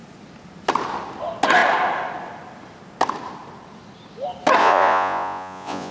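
Tennis rally on a grass court: a serve about a second in, then racket strikes on the ball every one to one and a half seconds, about six in all. Several of the hits come with a player's loud grunt of effort.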